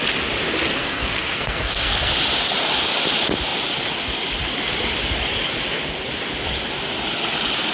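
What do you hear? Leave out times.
Floodwater running across a paved road in a steady rush, with a few faint clicks.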